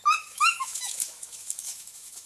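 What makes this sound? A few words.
dog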